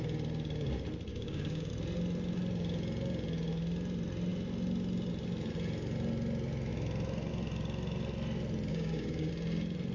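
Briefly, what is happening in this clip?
Walk-behind rotary petrol lawn mower running steadily as it is pushed back and forth through slightly overgrown grass.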